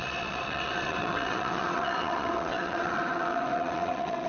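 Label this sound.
freight train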